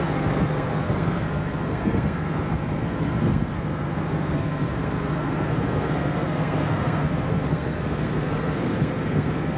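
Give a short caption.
A steady low engine hum, like a vehicle idling, that holds an even pitch.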